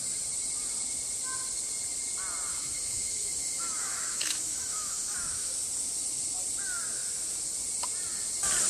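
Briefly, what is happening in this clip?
Outdoor summer ambience: a steady high-pitched insect drone, typical of cicadas.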